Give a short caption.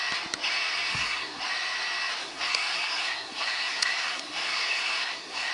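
Garment inkjet printer printing onto a T-shirt.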